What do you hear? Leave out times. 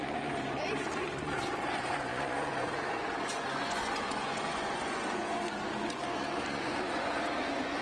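An engine running steadily.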